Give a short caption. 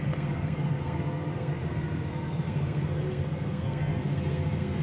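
Claas Arion 620 tractor engine running steadily under work while raking wheat straw into windrows, heard from inside the cab. It is a low, even drone with faint steady whining tones above it.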